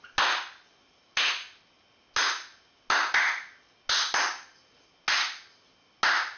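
Hand claps, nine in all, mostly about a second apart with two quick pairs in the middle, each sharp with a short ringing fade.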